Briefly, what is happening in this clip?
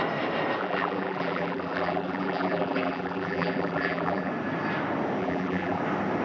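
Twin GE CF34-8E turbofans of an Embraer ERJ-175LR regional jet at takeoff thrust during lift-off and climb-out.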